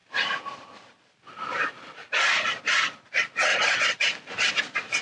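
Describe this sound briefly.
Watercolour brush swishing wet paint across damp Baohong Master's Choice medium watercolour paper in a wet-on-wet wash: a run of short, irregular strokes.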